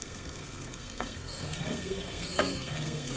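Cumin seeds and whole spices sizzling in hot oil in a nonstick frying pan, with a few sharp clicks as a spatula stirs them.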